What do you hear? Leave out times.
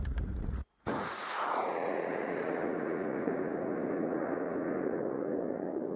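Roar of a high-power rocket's CTI K300 solid motor heard from the launch pad.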